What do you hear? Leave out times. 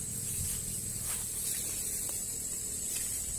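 A steady high-pitched insect drone, with a few faint snaps and rustles of footsteps moving through leafy undergrowth.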